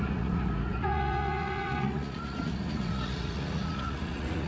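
Heavy mining machinery running with a steady low diesel drone as the excavator loads the haul truck. About a second in, a horn sounds once for about a second, and short high warning beeps repeat on and off around it.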